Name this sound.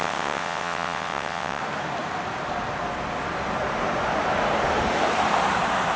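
siren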